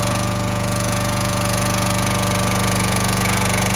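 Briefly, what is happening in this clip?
Small gasoline engine on a Dirty Hand Tools log splitter starting up.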